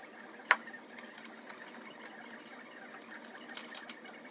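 Sped-up hand-work sounds from fitting a plastic air intake duct under a car's hood: a steady whirring haze with one sharp click about a second in and a brief rustle near the end.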